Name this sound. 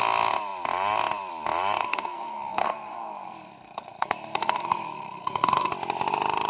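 chainsaw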